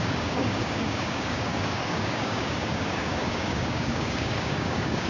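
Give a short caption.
Choppy sea water churning and rushing around the bridge piers, with wind buffeting the microphone: a steady, even rushing noise.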